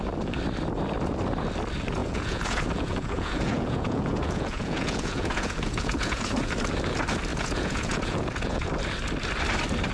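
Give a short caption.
Downhill mountain bike descending a dirt trail: steady wind rush over the microphone, with frequent short knocks and rattles from the bike over bumps.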